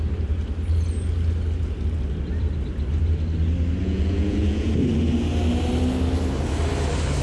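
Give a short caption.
Steady low rumble of a Sea Ray Sundancer's Mercruiser 7.4 L inboard running at slow cruising speed, with water washing along the hull.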